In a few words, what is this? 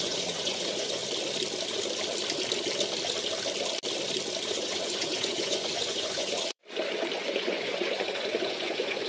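splashing water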